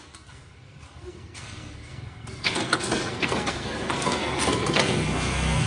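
Spot welding machine buzzing and clacking as stainless steel sheet pieces are welded onto a basket frame, with metal parts clinking as they are handled. It starts quietly and grows louder about two and a half seconds in.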